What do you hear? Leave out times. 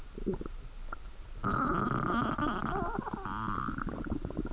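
Human stomach and intestines gurgling and popping irregularly while digesting a large amount of probiotic lactic-acid-bacteria drink.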